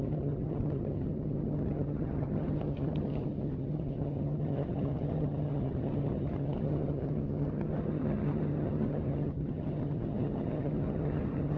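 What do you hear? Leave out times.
Wind buffeting the microphone of an action camera worn by a skier going downhill, a steady rumble that stays even throughout.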